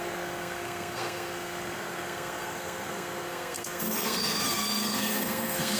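Stepper motors of a desktop pick-and-place machine: a faint steady hum, two sharp clicks about three and a half seconds in, then a motor whine that rises in pitch, holds and falls again as the head moves.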